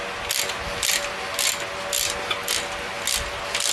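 Ratchet wrench clicking in short bursts about twice a second as it is swung back and forth, running down the connecting-rod cap nuts.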